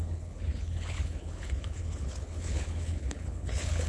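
Wind buffeting the microphone as a steady low rumble, with several short rustling noises from about a second in.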